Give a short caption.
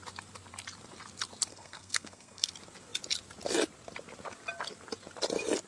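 Close-miked chewing and wet mouth sounds of a person eating whole boiled eggs soaked in chili oil.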